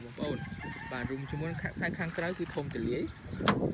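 A voice talking, then near the end a single sharp click, the loudest sound, as the 1996 Toyota RAV4's side-hinged back door is unlatched and swung open.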